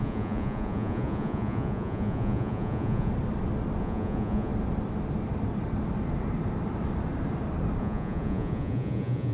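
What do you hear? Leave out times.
Steady vehicle and road-traffic noise.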